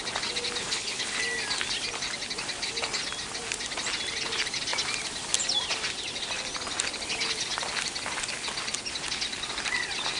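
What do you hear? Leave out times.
Small birds chirping and singing in short calls, over a faint steady hiss with scattered light clicks.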